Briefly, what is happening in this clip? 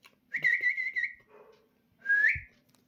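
Two short whistles.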